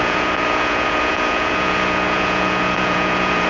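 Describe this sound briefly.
Steady machinery hum and hiss of the Skylab workshop cabin, with several high steady whining tones, typical of the station's ventilation fans and equipment running.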